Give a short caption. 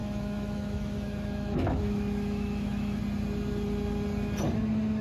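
Hydraulic cart tipper on a Leach 2R-III rear-loader garbage truck holding a wheeled trash cart up over the hopper: a steady hydraulic whine over the running truck.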